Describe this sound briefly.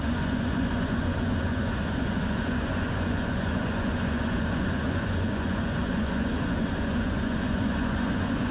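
Racing riverboat's engine running steadily at high speed, a loud continuous drone.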